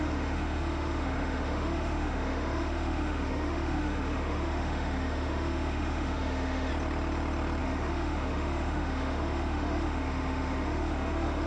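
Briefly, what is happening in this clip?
Heavy diesel engine running steadily at a constant speed.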